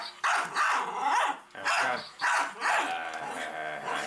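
Miniature schnauzer barking fast and excitedly at a robot dog toy, about seven sharp barks in quick succession, then a longer held sound before going quiet near the end.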